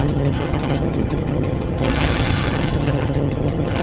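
Diesel locomotive running along the track, heard from inside the cab: a steady engine and wheel rumble. A short hiss cuts in about two seconds in.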